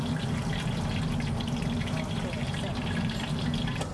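Hot oil sizzling and crackling in a wok as freshly fried yardlong beans are lifted out in a wire strainer, over a steady low roar from the gas wok burner.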